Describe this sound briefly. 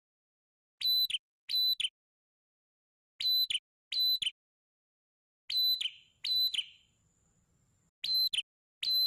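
Male ashy tailorbird calling.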